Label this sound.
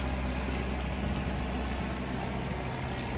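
airplane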